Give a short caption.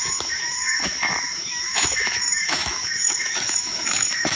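Steady high-pitched insect chorus, with a lower chirping that comes and goes. Scattered footfalls and knocks from walking with a load.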